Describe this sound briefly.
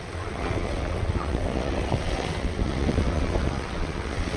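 Wind buffeting the microphone over the steady wash of ocean surf.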